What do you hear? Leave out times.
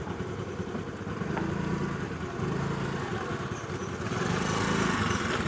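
Road traffic.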